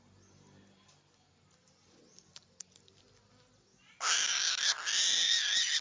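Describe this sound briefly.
An eagle gives two loud, harsh screaming calls.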